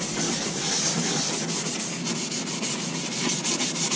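Steel wool lightly scrubbing the wet aluminum hull of a jon boat, a steady run of quick back-and-forth strokes, working off hard-water lines and mud sprayed with diluted white vinegar.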